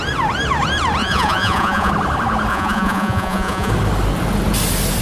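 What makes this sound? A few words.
siren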